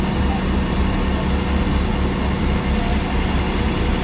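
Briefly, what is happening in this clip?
A rollback tow truck's engine idling, a steady low throbbing with a constant hum above it.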